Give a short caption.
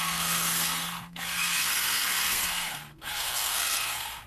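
Stihl battery-powered chainsaw cutting into the top of a log, making wedge-shaped cuts to round it over.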